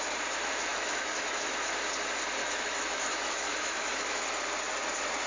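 Steady, even background hiss with no distinct sounds over it.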